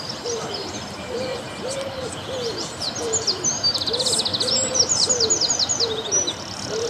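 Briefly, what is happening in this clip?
Birdsong.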